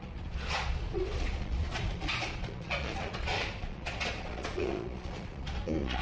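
Long latex modelling balloon squeaking and rubbing as it is twisted by hand into a shape, in short irregular squeaks.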